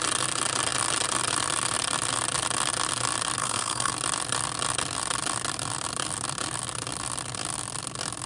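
Hand-spun heavy-duty caster wheel turning freely on its axle in a steel bracket, making a steady whir with a fast rattle. It slowly loses speed and grows quieter toward the end as it winds down.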